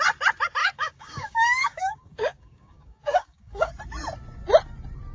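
A woman screaming in fright: a fast string of high, swooping shrieks, then shorter cries spaced out with pauses between them.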